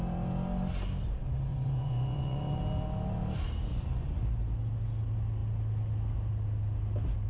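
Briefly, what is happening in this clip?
Turbocharged 2.5-litre boxer four of a 2004 Subaru Forester XT, fitted with a Blouch 18G-XT turbo, pulling hard under full throttle.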